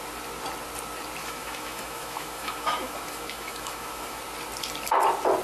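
Wet, squishy mouth sounds of someone eating, with two short louder sounds about four and a half seconds in. A faint steady hum runs underneath.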